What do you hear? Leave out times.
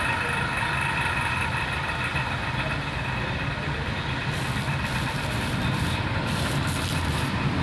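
Steady outdoor road-traffic noise with a faint steady high whine underneath.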